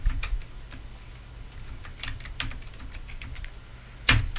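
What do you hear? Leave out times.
Computer keyboard being typed on: irregular key clicks.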